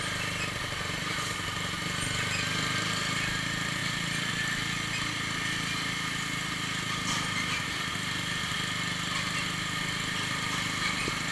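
Steady engine drone and road noise from a sport motorcycle cruising in traffic, with a heavy truck running just ahead.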